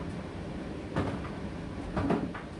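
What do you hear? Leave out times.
Indesit IDC8T3 condenser tumble dryer running on high heat.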